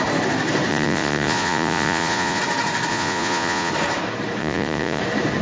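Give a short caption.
Metal-forming press and workshop machinery running.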